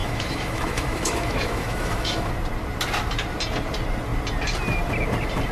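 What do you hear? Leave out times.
Miniature sugarcane crusher's small belt-driven electric motor running steadily, with a constant high whine and scattered clicks as it presses out juice.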